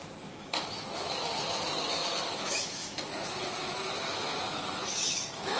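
1/8-scale CROSSRC EMO X3 RC crawler's electric motor and geared drivetrain whining as the truck drives slowly in low gear. The whine dips at the start and picks up again under a second in.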